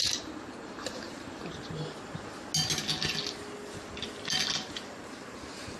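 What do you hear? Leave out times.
Ice cubes tipped from a steel spoon into a stainless steel mixer jar, clattering against the metal.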